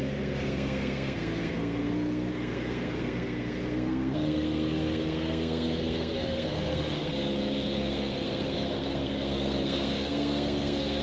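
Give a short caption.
Motorcycle engine running at road speed.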